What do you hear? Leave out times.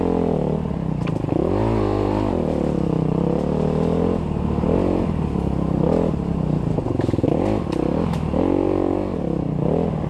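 Enduro dirt bike engine heard from the rider's helmet camera, revving up and dropping off again and again as the throttle is worked through tight turns. There are occasional knocks and rattles from the bike over the rough trail.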